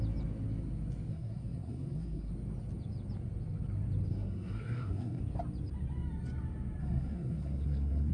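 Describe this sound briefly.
Chickens clucking.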